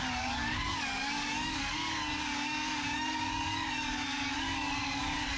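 FPV quadcopter's motors and propellers whining steadily in flight, the pitch wavering with the throttle, with a quick rise and fall in pitch near the end.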